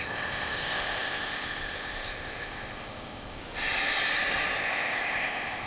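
A man taking a deep breath: a faint, slow inhale, then a louder exhale of rushing air starting about three and a half seconds in and lasting about two seconds.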